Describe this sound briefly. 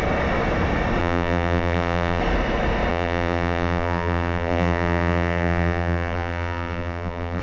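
Honda CRF300L single-cylinder dual-sport motorcycle engine running as the bike rides through city traffic. It runs steadily and loudly.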